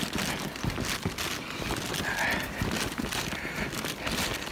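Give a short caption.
A person's footsteps through dry meadow grass, with the grass and clothing rustling at each step.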